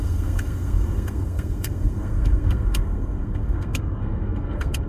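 Car driving: a steady low rumble of road and engine noise, with scattered light clicks.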